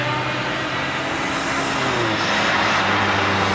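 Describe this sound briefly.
Škoda Fabia race car's engine running under load as the car approaches, growing louder.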